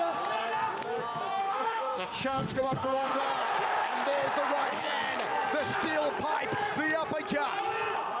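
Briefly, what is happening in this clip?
Voices shouting from ringside, over the sharp slaps and thuds of punches and kicks landing and feet on the mat during an MMA bout.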